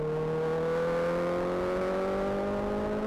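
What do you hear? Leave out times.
2019 Honda CBR650R inline-four through an SC Project SC1-R exhaust, pulling with the pitch slowly rising.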